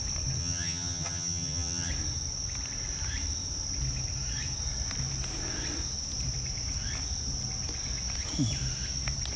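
Insects droning steadily at one high pitch, with a brief rustle near the end.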